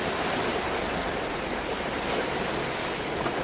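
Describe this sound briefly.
Atlantic Ocean waves: a steady rushing of surf that slowly swells and eases.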